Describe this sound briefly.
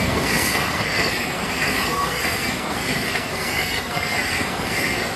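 JR West special rapid electric train passing close by at speed.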